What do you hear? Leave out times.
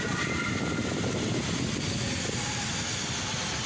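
Steady low rumbling background noise of a large indoor concourse with moving walkways.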